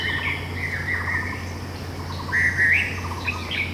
Shuishang Ln., 桃米里, Puli Township - Bird sounds
Bird sounds, Traffic Sound, In the woods
Zoom H2n MS+XY
19 April 2016, 07:08